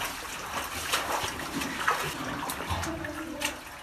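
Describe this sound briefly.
Splashing steps of people wading through a shallow underground cave stream, over the water running around them.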